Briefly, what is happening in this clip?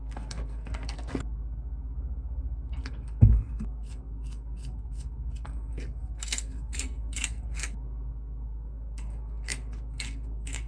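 Kitchen food-prep sounds: scattered sharp clicks and taps as a small seasoning bottle is worked over a tray of salmon, some in quick groups of three or four.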